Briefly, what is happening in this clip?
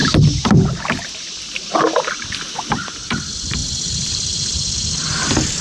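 A plastic kayak moving on a slow river: water swishes in several short strokes, with scattered knocks and clicks against the hull, over a steady high hiss.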